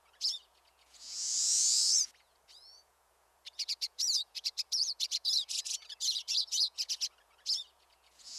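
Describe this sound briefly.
Pine siskin singing.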